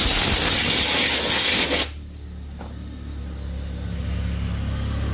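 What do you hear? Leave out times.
Compressed-air blow gun hissing in blasts: a quick run of short bursts.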